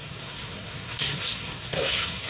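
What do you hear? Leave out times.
Metal wok spatula scraping and knocking against the wok as sauced pork ribs and vegetables are scooped out, over a steady sizzle from the hot pan.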